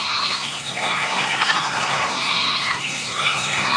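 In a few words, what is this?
sheep and goats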